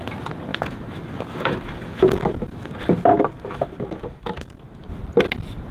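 Split logs being set down one after another beside a campfire: several wooden knocks and clunks about a second apart, the loudest about three seconds in.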